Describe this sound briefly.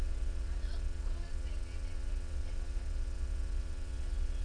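Steady low electrical mains hum with a buzzy row of overtones, with faint voices in the background now and then.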